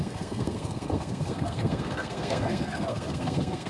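Motorcycle engine running while the bike is ridden, a dense steady low noise, with faint voices briefly in the background.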